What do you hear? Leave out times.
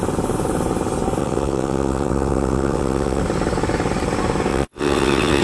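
A girder launcher's machinery runs with a steady engine drone.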